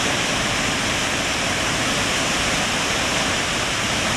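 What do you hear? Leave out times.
Steady, loud rush of a tall waterfall, water plunging down a rock cliff into the pool below.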